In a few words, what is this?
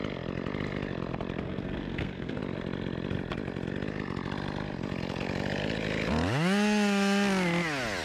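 chainsaw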